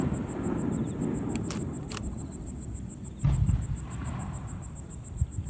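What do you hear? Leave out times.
Aerial firework shells bursting at a distance.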